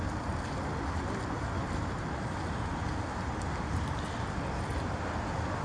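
Steady rumble of a freight train of tank cars rolling past across the water, with a few faint clicks from the wheels on the track.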